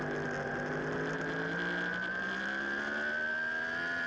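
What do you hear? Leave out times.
Sport motorcycle engine heard from on board during a fast track lap, its pitch dropping under braking and rising under acceleration.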